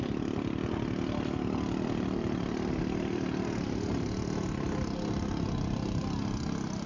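Underbone motorcycle engine of a small longtail racing boat, running hard at speed with a steady, unbroken engine note.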